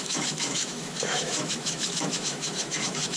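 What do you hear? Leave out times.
Irregular rubbing, scraping and small clicks of hands working metal parts around the pilot and thermocouple inside a steam boiler's burner compartment.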